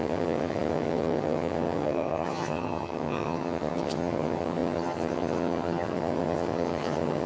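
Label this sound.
river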